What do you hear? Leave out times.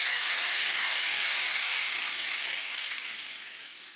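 Poppondetta's N-gauge model of the Tobu 500 series Revaty running on the track: a high motor whine over the rattle of its wheels on the rails.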